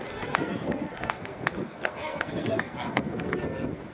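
Indistinct voices calling out across an open-air soccer field, with irregular sharp clicks over a steady outdoor background noise.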